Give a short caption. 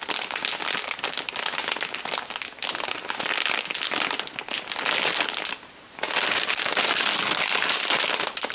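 Clear plastic bags crinkling as plastic model-kit runners are handled inside them, in irregular spells broken by a few brief pauses.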